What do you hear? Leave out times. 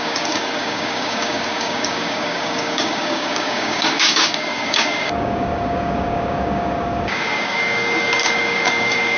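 Walnut shelf parts and metal pins or bolts clicking and knocking as a folding shelf is put together by hand, in irregular small clicks, over a steady faint hum.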